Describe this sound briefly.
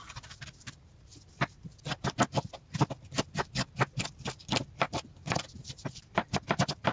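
Chef's knife dicing bell peppers on a bamboo cutting board: quick runs of sharp taps of the blade on the wood, in bursts with short pauses between.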